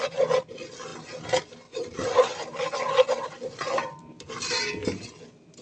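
Wooden spoon scraping and stirring thick caramel against the bottom of a metal pot, in uneven rasping strokes with short pauses. The caramel has just had butter and baking soda mixed in.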